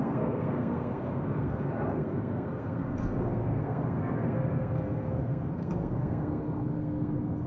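Outdoor ambience: a steady low rumble with faint voices mixed in.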